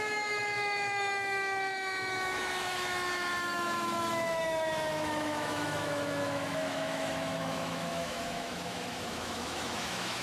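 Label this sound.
fire engine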